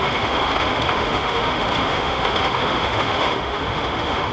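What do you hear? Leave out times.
Automatic car wash heard from inside the car: spinning brushes and water spray beating on the windshield and body, with a steady high whine from the machine beneath. It gets louder and eases off in turns.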